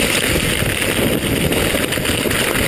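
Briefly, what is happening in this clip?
Wind rushing over the camera microphone and mountain-bike tyres rumbling on a dirt trail during a fast descent: a loud, steady, low rush with no break.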